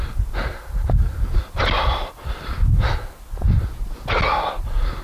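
A man's hard, rhythmic exhalations through the nose and mouth, one forceful breath with each one-handed kettlebell clean, about one every second or so over a low rumble.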